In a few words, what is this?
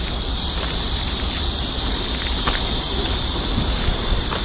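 insects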